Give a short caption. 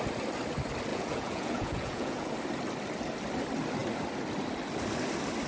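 Fast, shallow mountain river rushing over a stony bed in rapids: a steady rush of water.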